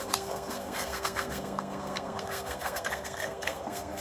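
A brush spreading grease over a plastic replica pistol body: soft, irregular scratchy strokes, several a second.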